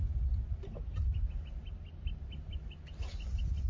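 A bird calling: a rapid, even series of short high notes, starting about a second in, over a low rumble.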